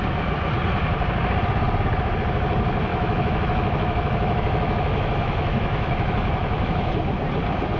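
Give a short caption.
Diesel engine of a JCB backhoe loader running steadily at idle, over a constant rushing noise.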